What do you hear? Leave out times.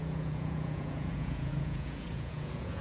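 Street noise: a low rumble of road traffic.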